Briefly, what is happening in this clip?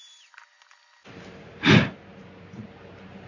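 Electric die grinder with an aluminum-cutting bit running at a steady high whine as it grinds away the aluminum of a T56 Magnum transmission case.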